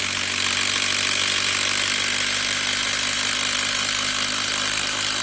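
Makita 18V brushless impact driver hammering steadily under load, driving a two-and-a-half-inch lag screw into a wooden stump at full trigger.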